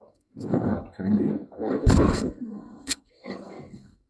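A woman groans and breathes hard through a side-lying chiropractic adjustment of the lower back, the loudest burst about two seconds in. A single sharp click follows about a second later.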